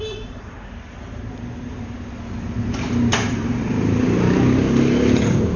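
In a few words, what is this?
vehicle engine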